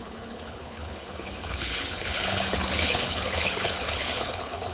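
Hornby OO gauge Class 390 Pendolino model train running past close by: a rattling rush of its wheels on the track, with a low motor hum, swelling from about two seconds in and fading about three seconds later.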